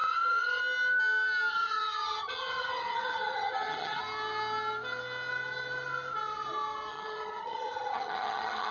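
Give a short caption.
Fire engine siren winding up and wailing in slow rises and falls as a Camiva Renault fire engine pulls out of its station on a call. Steady horn blasts sound on and off over the siren.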